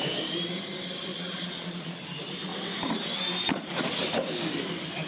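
Radio-controlled monster trucks racing on a concrete floor, their electric motors giving a high whine that climbs in pitch as they accelerate. A few sharp knocks come around the middle.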